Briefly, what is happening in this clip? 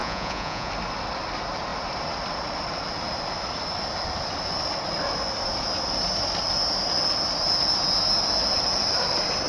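Hornby 00 gauge model locomotive and coaches running along the track with a steady high-pitched motor whine and wheel rumble.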